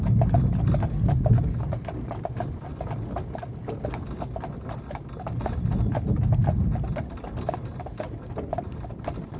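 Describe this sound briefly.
Shod hooves of a pair of horses pulling a cart, clip-clopping in a steady rhythm on a tarmac road.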